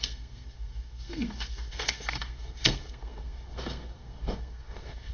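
Packaging being handled: a few light clicks and taps with soft rustling as a paper leaflet and a cardboard-and-plastic accessory box are turned over in the hands.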